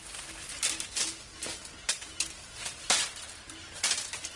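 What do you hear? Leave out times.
Hand tools working wood.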